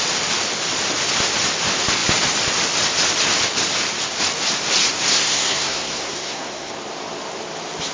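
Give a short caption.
Compressed-air blow gun hissing as it blows down a bare-metal truck sleeper, in long blasts with a couple of short breaks.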